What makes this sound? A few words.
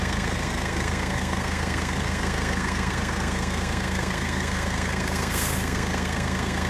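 engine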